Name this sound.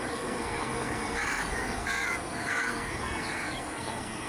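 crow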